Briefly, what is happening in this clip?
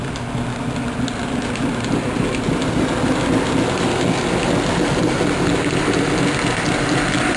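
HO scale model passenger train running on the layout track: the rolling rumble of its wheels and motor, with a steady low hum.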